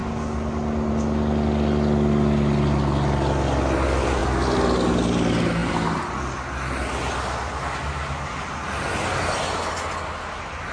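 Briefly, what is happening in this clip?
Highway traffic passing close by.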